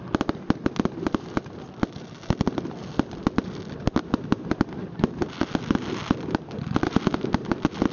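Aerial fireworks going off: a dense, irregular crackle of many sharp pops per second from bursting shells and crackling stars, with louder bangs scattered throughout.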